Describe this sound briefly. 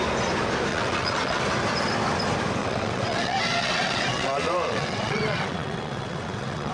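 Road traffic: trucks and motorbikes driving past close by.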